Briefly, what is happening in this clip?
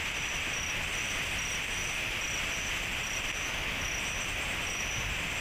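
Night insects.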